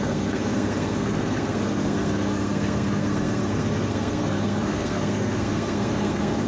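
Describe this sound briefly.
Front-loading washing machine running.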